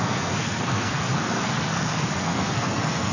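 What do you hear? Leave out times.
Bubble-type cut-potato washing machine running.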